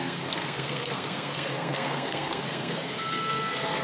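Water jets of a floor-level dancing fountain spraying up and splashing back onto wet paving: a steady hiss of falling water.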